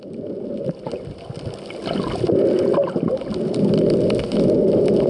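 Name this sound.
underwater water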